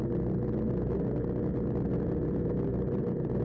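Bickle Built Outlaw 600 race car's engine idling steadily while stationary, heard loud from the cockpit.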